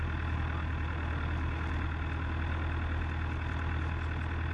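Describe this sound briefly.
Taylorcraft BC-12D's engine and propeller idling as the plane taxis, heard from the cabin.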